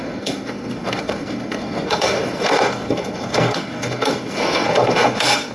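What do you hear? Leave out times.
Stiff plastic downspout sections being handled and fastened together by hand: irregular plastic clicks, knocks and rustles, a few of them sharper and louder.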